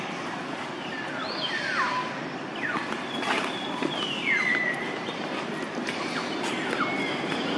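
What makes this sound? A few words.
animal call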